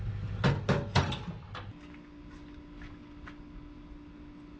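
Sharp metal clanks and knocks from working on a travel trailer's hitch and tongue jack, three loud ones close together about half a second in. Then a quieter stretch of faint scattered clicks over a steady hum.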